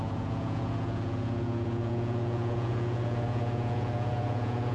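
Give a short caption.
An engine running steadily at a constant speed: a loud low hum with many even overtones.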